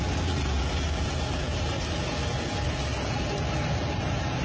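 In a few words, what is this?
deep frying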